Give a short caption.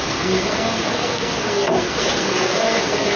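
Shaving brush swirling lather over stubbled skin.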